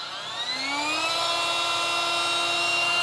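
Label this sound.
electric motor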